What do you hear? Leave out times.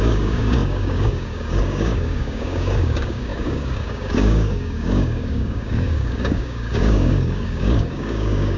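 BMW R1200GS Adventure's boxer-twin engine being ridden off-road, revving up and falling back again and again.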